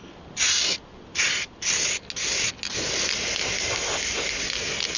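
Aerosol can of heat-resistant spray paint spraying onto cast iron: four short bursts of hiss, then one long continuous spray from about halfway.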